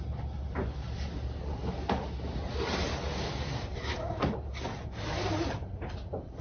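Cam strap being pulled over a kayak hull: faint rubbing and sliding of the strap, with a few light knocks.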